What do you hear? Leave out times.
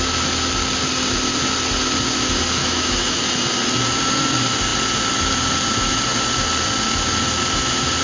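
Cordless drill boring holes in a sheet-metal box.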